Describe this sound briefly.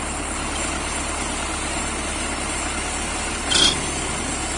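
Heavy diesel engine idling steadily.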